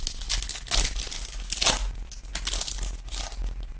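Foil trading-card pack wrappers crinkling and tearing as packs are handled and ripped open, a run of short crackles with the loudest about two seconds in.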